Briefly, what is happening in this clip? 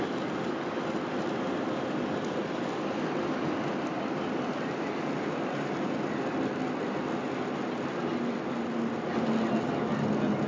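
Jet airliner moving along the runway, heard from inside the cabin: a steady rumble of engine and rolling noise.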